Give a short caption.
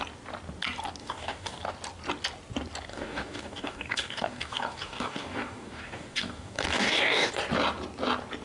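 Close mouth sounds of eating: soft chewing clicks.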